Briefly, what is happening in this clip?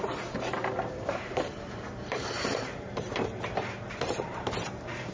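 Irregular rustling and scraping of shredded paper bedding and plastic cage parts, broken by sharp clicks and knocks.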